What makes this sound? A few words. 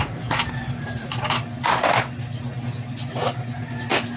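washing machine parts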